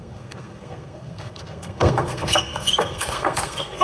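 Table tennis rally: a plastic ball clicking sharply off bats and table in quick, irregular succession from about halfway through, with a brief squeak among the hits. Before that, a hushed hall with only faint ticks.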